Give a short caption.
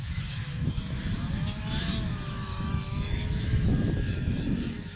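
Snowmobile engine running at a distance as the sled climbs a snowy slope.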